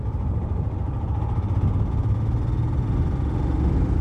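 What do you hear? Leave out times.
Royal Enfield Scram 411's single-cylinder engine running steadily under way, heard from the saddle.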